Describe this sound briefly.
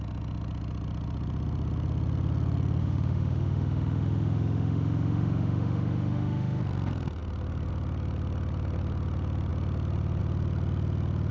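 Harley-Davidson Sport Glide's V-twin engine and exhaust running under way.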